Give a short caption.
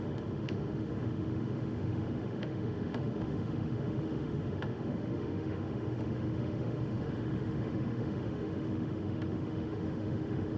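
A car ferry under way: a steady low rumble with a constant hum from the ship's engines and its hull through choppy water, heard from the open bow deck.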